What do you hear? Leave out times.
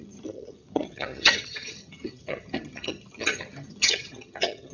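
Close-miked wet chewing and lip-smacking of chewy spicy stir-fried webfoot octopus, with many short clicks and smacks and the odd chopstick click against the dishes.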